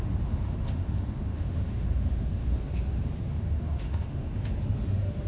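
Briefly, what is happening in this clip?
Low, steady rumble of the bus's engine and road noise heard from inside the cabin, with a few faint clicks.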